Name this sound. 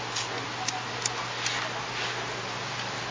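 LEGO bricks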